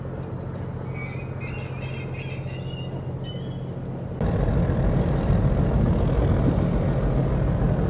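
A trawler's diesel engine, which the filmer takes for a Cummins N14, running steadily at idle, with a wavering high squeal over it for a few seconds. About four seconds in, the sound cuts abruptly to a louder, even rumble.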